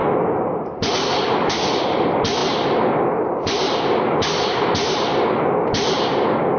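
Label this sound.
gunshot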